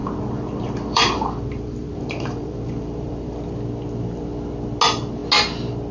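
Stainless steel ladle clinking against the cookware three times, once about half a second in and twice close together near the end, as broth is ladled from the pot over a chicken in a bowl, with soft pouring and dripping under a steady low hum.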